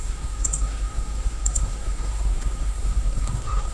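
A few scattered sharp clicks of a computer mouse and keyboard, over a steady low electrical hum.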